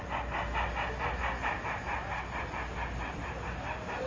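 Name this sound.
model locomotive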